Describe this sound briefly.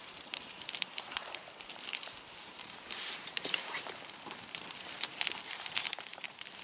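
Small cook fire newly caught from a tinder bundle, its dry kindling burning with dense crackling and frequent sharp pops over a soft hiss.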